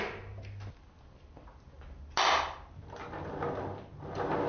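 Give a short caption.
Wooden knocks and clacks from a handmade wooden model dump truck being handled: its tipper body is raised and set back down onto the wooden chassis.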